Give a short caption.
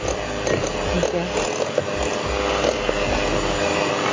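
Electric mixer running steadily with a motor hum, its beaters churning and scraping through jaggery being beaten for a cake batter.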